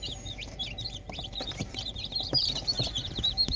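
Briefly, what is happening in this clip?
A brood of three-day-old mixed-breed chicks peeping without pause, many short high chirps overlapping.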